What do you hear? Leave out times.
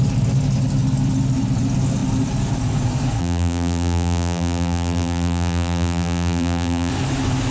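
LS V8 swapped into an Oldsmobile Cutlass, idling steadily after a cold start from eight months' storage. The owner says it is running rich and still needs a tune.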